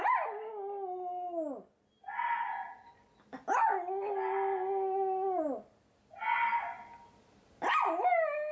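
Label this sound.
dog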